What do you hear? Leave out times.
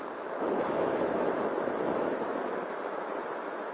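Airflow rushing over the onboard camera microphone of a ZOHD Nano Talon FPV plane in flight, with a faint steady hum from its electric motor and propeller underneath. The rush swells and eases several times as the plane turns and changes speed.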